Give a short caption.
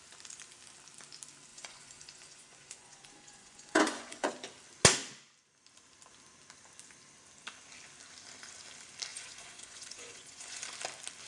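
Egg frying in oil in a nonstick pan: a steady sizzle and crackle, with a metal spoon scraping and tapping against the pan.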